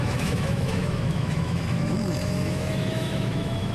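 Steady low rumble of a rickshaw moving through city traffic, heard from inside it, with a faint rising whine in the second half.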